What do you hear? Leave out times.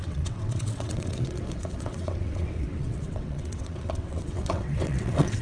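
Small clicks and taps of laser-cut wooden kit parts and a servo being handled, over a low steady hum.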